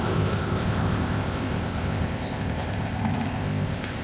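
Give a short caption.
Road traffic.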